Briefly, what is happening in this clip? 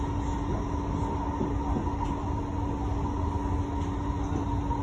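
Metro train heard from inside the carriage while running on an elevated track.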